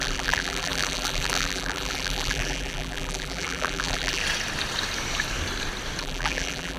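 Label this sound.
kayak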